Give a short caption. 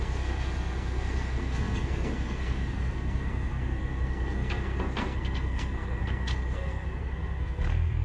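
Dump truck's diesel engine running steadily while its raised bed tips out a load of clay, with a thin steady high whine over the rumble.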